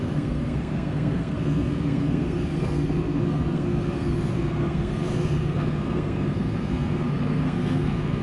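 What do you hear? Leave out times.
A steady low hum with a faint rumble under it, unchanging throughout.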